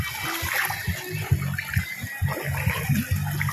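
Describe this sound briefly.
Shallow river water rushing and splashing around men wading at a staked fish net, with scattered irregular splashes and knocks.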